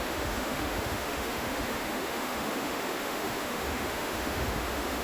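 Steady rushing of a shallow stream flowing over rocks, with a low, uneven rumble underneath.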